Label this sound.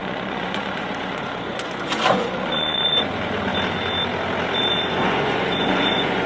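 tractor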